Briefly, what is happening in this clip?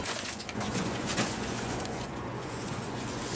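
Packets of sugar and yeast being handled, crinkling.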